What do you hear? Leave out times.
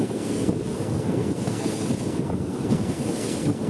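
Yamaha Enduro two-stroke outboard motor running steadily under way, with wind buffeting the microphone and water rushing past the hull.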